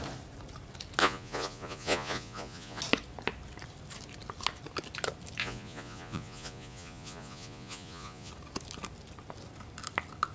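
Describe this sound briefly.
Pomsky puppy (Husky–Pomeranian cross) chewing a pork treat: irregular sharp crunches and clicks of teeth on the treat.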